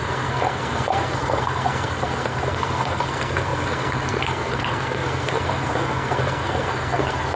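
Boxer dam licking and mouthing her newborn puppy: irregular wet licks and small mouth clicks, one louder click about half a second in, over a steady low hum.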